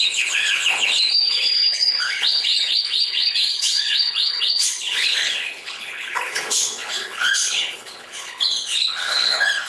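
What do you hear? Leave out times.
Young African grey parrots calling, several at once.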